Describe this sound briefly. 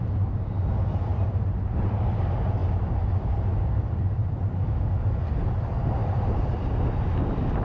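Road traffic passing through a city intersection: cars, vans and a small truck driving by in a steady wash of engine and tyre noise, with wind rumbling on the microphone.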